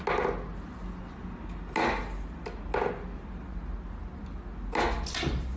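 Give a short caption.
Hollow wooden knocks and taps from a wooden whack-a-mole cat toy as its pegs are pushed up through the holes and a cat paws at them. They come as single sharp knocks with pauses between.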